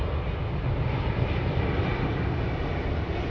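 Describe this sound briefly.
Airbus A350-900 airliner on final approach with gear down, its Rolls-Royce Trent XWB turbofans running at approach power as it flies low past.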